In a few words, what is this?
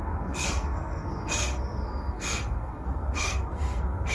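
breathing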